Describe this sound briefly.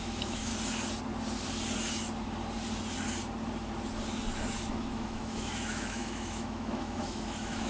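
A pet brush stroking through a cat's coat several times, each stroke a short hiss, over a steady hum.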